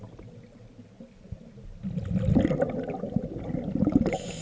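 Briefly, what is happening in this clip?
Scuba diver breathing through a regulator, heard underwater: a short hiss on each inhale and a longer gurgling burst of exhaust bubbles on each exhale, about two full breaths.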